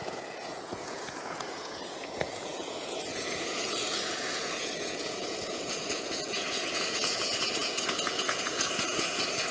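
Seasoned beef fajita strips sizzling in a small frying pan over a portable gas-canister camp stove, with the burner's steady hiss underneath. The sizzle grows louder and more crackly partway through as the meat heats.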